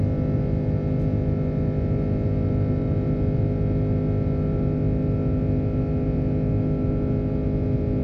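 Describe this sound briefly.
Airbus A330-300 with Rolls-Royce Trent 700 engines, heard from inside the aircraft in flight: a loud, steady drone of jet engines and rushing air, with several constant tones under it.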